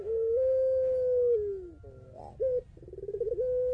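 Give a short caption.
Puter pelung, a white collared dove kept for its long voice, cooing over and over.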